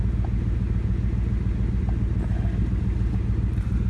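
Ford V8 engine idling steadily, heard from inside the cabin as a low, even rumble, with a couple of faint ticks.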